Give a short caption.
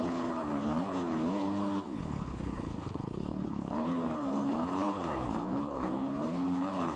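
Kawasaki KX250F dirt bike engine revving up and down again and again as it is ridden up a steep hill, its pitch rising and falling with throttle and gear changes.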